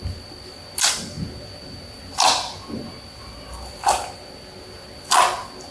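Clear slime being pressed and squeezed by hand in a glass bowl, giving four short, sharp pops about a second and a half apart.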